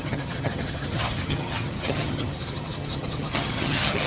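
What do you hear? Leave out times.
Graphite pencil scratching faintly on paper in short shading strokes.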